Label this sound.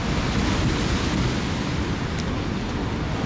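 wind and surf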